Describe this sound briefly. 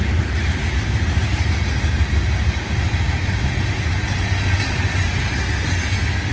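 Freight train cars rolling past on the rails.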